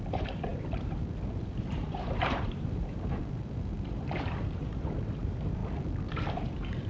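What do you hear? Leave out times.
A gondola oar working the water.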